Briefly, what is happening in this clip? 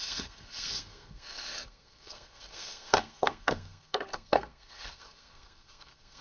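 Wide wooden hunting skis being knocked and handled.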